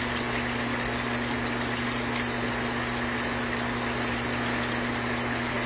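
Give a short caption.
Brastemp Vantage top-load washing machine filling: water running steadily into the machine through the detergent dispenser, over a steady low hum.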